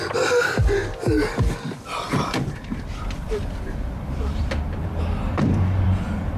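A car door clicks open about two and a half seconds in and slams shut about five and a half seconds in, over a low steady rumble of the car.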